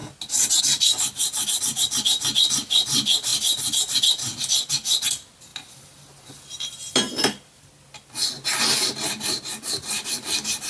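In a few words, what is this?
file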